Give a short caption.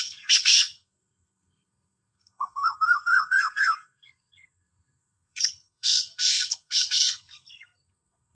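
Black francolin calls: about five bouts of harsh, grating notes mixed with quick runs of rising chirps, with short pauses between the bouts.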